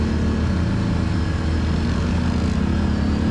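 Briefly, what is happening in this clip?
Can-Am Outlander 1000 XMR ATV's V-twin engine running steadily under way, its pitch dipping briefly a few times as the throttle is eased and picked up again.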